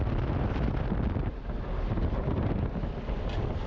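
Loud, steady wind rushing over the microphone through the open window of a moving vehicle at highway speed, mixed with road and engine noise.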